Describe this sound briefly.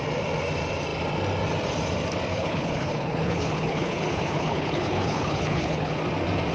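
Iseki HC80P rice combine harvester's engine running steadily under load as the tracked machine labours through deep mud, with a steady higher whine over the engine note.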